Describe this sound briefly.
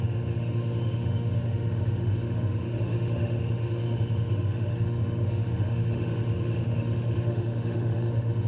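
Towing motorboat's engine running steadily under way, a constant low hum, with the rush of water from the boat's wake.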